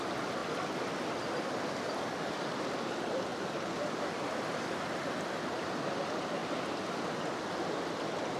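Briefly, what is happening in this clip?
Rushing water of a shallow, rocky river, running steadily over stones.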